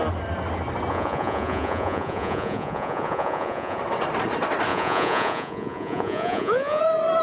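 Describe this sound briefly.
Expedition Everest roller coaster train running along its steel track, a steady rumble of wheels on the rails.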